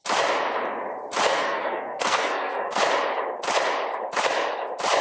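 A Springfield Armory Hellcat 9mm micro-compact pistol fired in a steady string of single shots, roughly one every three-quarters of a second. Each shot has a long echoing tail.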